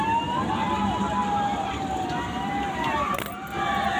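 Fairground ride noise: many overlapping tones that rise and fall, over a steady din, with a sharp click a little past three seconds in.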